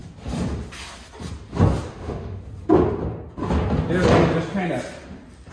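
A loose sheet-metal replacement quarter panel for a 1969 Mustang fastback being pushed and knocked against the car body as it is offered up for fitment, giving several bangs and rattles.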